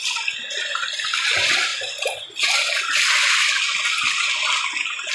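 Water rushing and splashing in an irrigation furrow. It sets in as a steady rush about two and a half seconds in, with a few low knocks before it.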